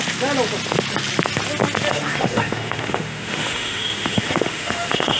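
Small waterfall splashing onto rocks close by: a steady rush of falling water broken by many sharp droplet splashes.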